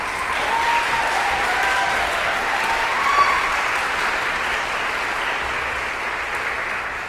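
Audience applauding, starting suddenly and holding steady, then beginning to fade near the end.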